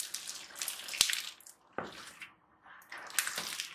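Crunchy pebble slime packed with small white beads being squeezed and kneaded by hand. It crackles in three squeezes with short pauses between them, and there is a sharp pop a little past a second in.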